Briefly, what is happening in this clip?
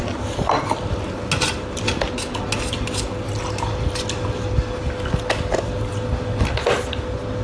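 Stainless steel tableware clinking.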